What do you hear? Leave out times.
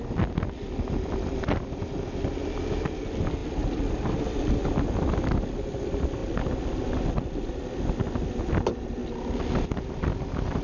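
Wind buffeting the microphone of a camera on a moving Vespa LXV 150 scooter, over the scooter's engine running steadily.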